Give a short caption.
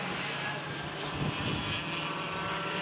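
Small two-stroke cadet kart engines racing on the track, their pitch rising and falling as the karts accelerate and brake through the corners.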